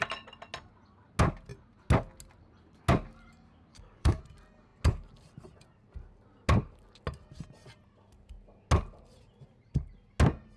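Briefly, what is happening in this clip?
Meat cleaver chopping raw chicken wings into pieces on a thick wooden chopping block.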